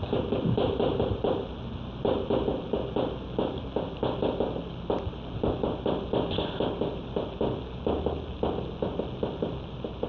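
Chalk writing on a blackboard: a quick, irregular series of short taps and scratches, a few per second, as characters are written stroke by stroke.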